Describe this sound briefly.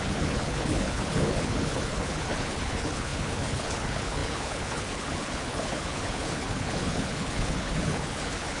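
Steady rain falling, with low rumbles of distant thunder swelling several times.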